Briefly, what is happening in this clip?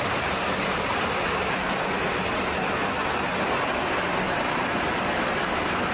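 Hot sulphur spring water flowing out from under the rock into a cave pool: a loud, steady rush of water.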